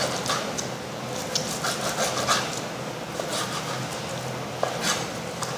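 Chef's knife cutting raw entrecôte into small cubes on a plastic cutting board: irregular soft cuts, scrapes and light knocks of the blade on the board, over a faint steady hum.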